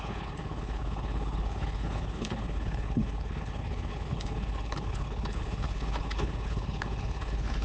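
A small engine idling steadily, with a few light knocks over it.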